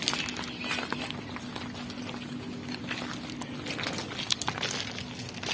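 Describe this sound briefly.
Footsteps crunching on track ballast with irregular small clicks and rustles, over a faint steady low hum.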